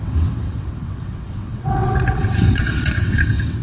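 Altar bells rung at the elevation of the host after the consecration: a cluster of ringing bell tones with several sharp strikes, starting about two seconds in.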